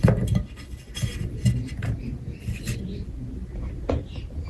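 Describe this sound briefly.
Light taps, clicks and rubbing of vegetables being set by hand onto a metal serving tray.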